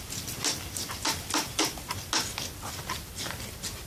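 Plastic spoon stirring a mix of water-based glue and liquid soap in a plastic bowl: a string of faint, irregular clicks and taps as the spoon knocks and scrapes against the bowl.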